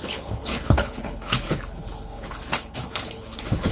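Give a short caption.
Footsteps and rustling among rubbish on the floor.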